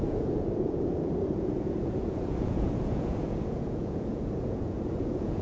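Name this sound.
wind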